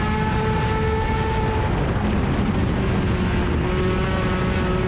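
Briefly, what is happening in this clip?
Race car engine heard from inside the cockpit under practice laps.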